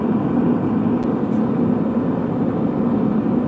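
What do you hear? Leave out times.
Two-burner gas forge running with a steady rushing burner noise while it heats a blade for the quench, with a few faint ticks.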